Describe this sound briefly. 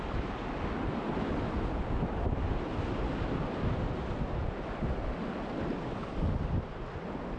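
Whitewater rushing over rocks in a small, shallow river rapid, heard close from a kayak, with wind noise on the microphone adding a low rumble.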